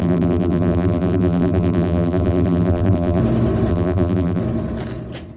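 JCB tractor engine running steadily, heard from inside the cab, under load from the hydraulics as the trailer body is tipped. The hum fades out near the end.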